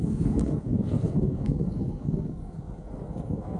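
Wind buffeting the camera's microphone as a skier descends a groomed run, a ragged low rumble with the skis sliding on the snow underneath; it eases a little about three seconds in.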